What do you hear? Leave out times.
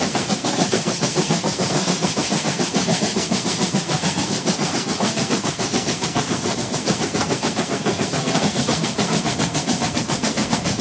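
A moving train: a steady rumble with a fast, even rattle of rolling wheels.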